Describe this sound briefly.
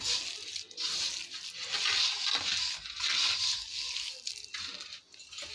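A hand kneading crumbly mawa (khoya) with powdered sugar in a bowl: irregular gritty rustling and scraping.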